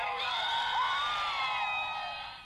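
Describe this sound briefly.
A crowd of people shouting and cheering, many voices at once, heard through a television's speaker.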